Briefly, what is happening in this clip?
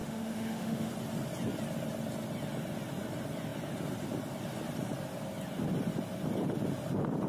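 A large car ferry gets under way: a steady engine hum over the rush of propeller wash churning the harbour water.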